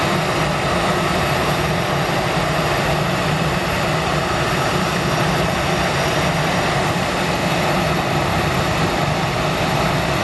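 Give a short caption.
Citilink Airbus A320's turbofan engines running steadily, a whine over a low rumble.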